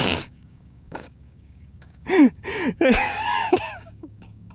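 A man's wordless vocal reactions while fighting a hooked fish: short grunts and gasps, then a longer wavering cry about two and a half seconds in. A single sharp click comes near the end of the cry.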